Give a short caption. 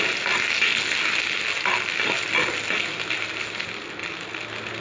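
Hot oil sizzling in a pan with mustard seeds, cumin and lump asafoetida (a tempering), stirred with a steel spoon.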